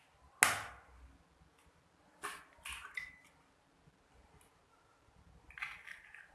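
An egg struck sharply once against the rim of a glass blender jug, with a brief ringing tap, followed by several lighter clicks and a short glassy ping as the shell is handled over the jug.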